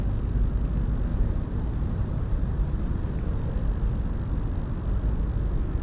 Berlin Buch, Lietzengraben - cricket and high voltage
Berlin Buch, Lietzengraben ditch, summer night, warm and humid, electric crackling from high voltage line and a cricket nearby. Autobahn noise from afar.
(Sony PCM D50, Primo EM172)
Deutschland, 14 August, ~21:00